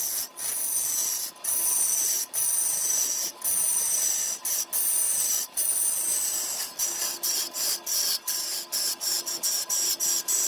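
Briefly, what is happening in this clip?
Turning tool cutting into a spinning wooden vase blank on a lathe: a steady, hissing scrape broken by many short gaps, with a faint steady tone underneath.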